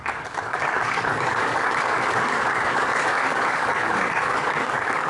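Audience applauding: a dense clatter of many hands clapping that breaks out suddenly and holds steady.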